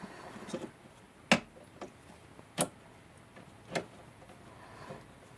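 Three sharp metallic clicks, about a second and a quarter apart, with faint rubbing between, as the steel grinding fixture's dividing ring and locking pin are handled and set.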